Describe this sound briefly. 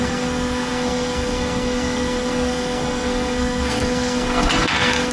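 A steady electrical hum.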